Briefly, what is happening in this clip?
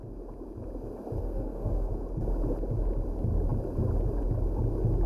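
Muffled, steady underwater rushing of moving water heard through a diving camera's housing, with a low rumble beneath.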